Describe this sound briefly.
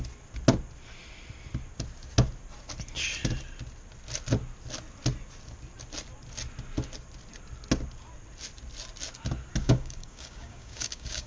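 A MoYu Meilong 10x10x10 M plastic speed cube being turned one-handed.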